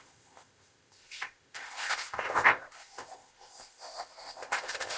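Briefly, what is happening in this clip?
Pages of a paperback colouring book being turned by hand: several rustling paper swishes.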